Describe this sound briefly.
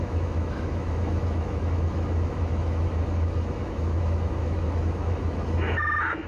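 Vehicle engine idling steadily, a continuous low hum, with a few sharp clicks.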